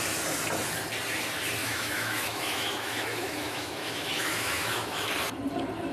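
Water spraying from a handheld grooming-tub sprayer onto a lathered small dog and the stainless steel tub: a steady hiss that cuts off suddenly about five and a half seconds in.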